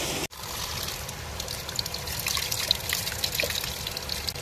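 Spring water trickling from a small pipe in a rock face and splattering over cupped hands and stones, with many small droplet splashes. About half a second in, this replaces a steady rush of flowing stream water that cuts off suddenly.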